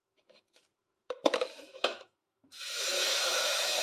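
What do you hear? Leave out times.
A few light clinks of kitchenware.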